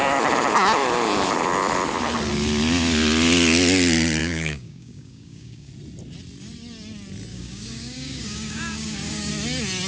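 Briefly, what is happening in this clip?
Dirt bike engines revving up and down as they ride in sand.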